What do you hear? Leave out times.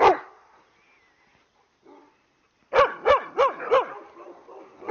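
Dog barking in three rapid bursts of several short, sharp barks each, with brief pauses between the bursts.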